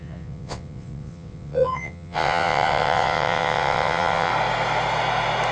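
TTI TCB555 CB radio powering up: a click, then about two seconds in a quick run of short beeps stepping up in pitch. These are followed by a steady hiss of receiver noise from its speaker, which drops with a click near the end.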